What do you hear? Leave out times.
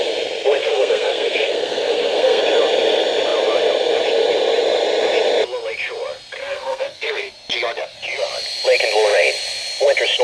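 NOAA Weather Radio receivers going off with an emergency alert for a Winter Storm Watch.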